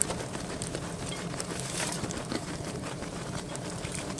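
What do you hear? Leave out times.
Small wood campfire crackling with irregular sharp pops under a frying pan of hot oil, over a faint steady sizzle.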